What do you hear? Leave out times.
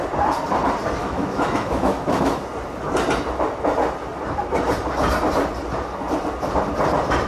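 Electric commuter train on the JR Kisei Line heard from inside a passenger car while running.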